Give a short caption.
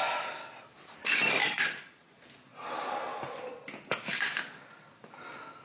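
Hard breathing and sharp exhales, irregularly spaced, from a man who has been straining on a four-way lug wrench against an overtightened lug nut.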